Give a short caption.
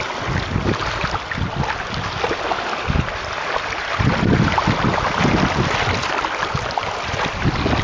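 Wind buffeting the microphone over water rushing and splashing past a small sailing boat.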